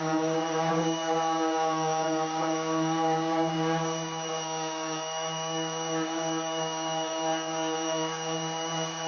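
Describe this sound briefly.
Corded electric random orbital sander sanding Bondo body filler on a car hood.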